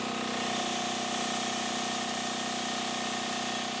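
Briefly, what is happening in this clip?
2 kW military diesel generator set running steadily under load.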